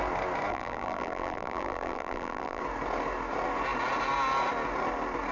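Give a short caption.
Dirt bike engines revving hard and climbing and falling in pitch as the bikes ride off-road, heard from an onboard camera with heavy wind rumble on the microphone.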